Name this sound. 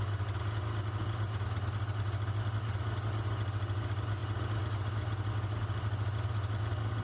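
snowmobile engine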